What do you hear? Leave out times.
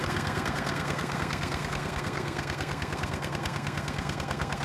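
Single-cylinder diesel engine (Kubota ZT155) of a two-wheel walking tractor running steadily under load as the tractor pulls its steel cage wheels through deep mud, with a rapid, even chug of exhaust beats.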